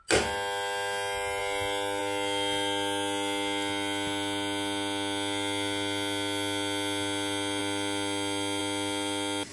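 A push-button switch clicks, then the electromechanical buzzer of a 1962 Constructa K4 washing machine sounds a steady buzz for about nine seconds and cuts off abruptly shortly before the end. This buzzer is the machine's signal to add detergent.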